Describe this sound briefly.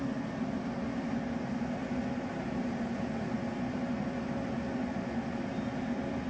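Cumana ET507 electric train pulling away from a station, its traction motors whining in several tones that rise in pitch as it speeds up, over a low rumble that slowly fades as it leaves.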